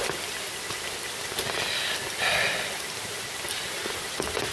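Steady hiss of rain falling, with a couple of soft breaths about one and a half seconds in and a few sharp clicks near the end.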